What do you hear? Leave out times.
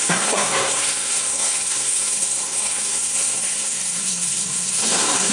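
Steady hiss with a low hum from a pressure cooker heating on a lit gas burner.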